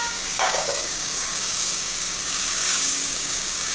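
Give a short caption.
Oil-fried masala with peas and paneer sizzling in a frying pan while a spatula stirs and scrapes through it.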